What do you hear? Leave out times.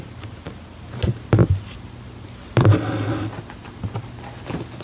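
Needle and thread worked through fabric held drum-taut in an embroidery hoop.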